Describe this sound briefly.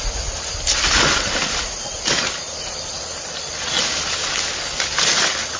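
Irregular light rustles and knocks, about half a dozen, scattered over a faint outdoor background.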